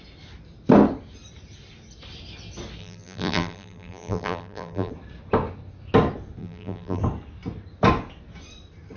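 Knocks and clanks from handling an electric motor's steel stator and its copper windings on a steel bench vise. One sharp knock about half a second in, then a string of lighter knocks and clicks.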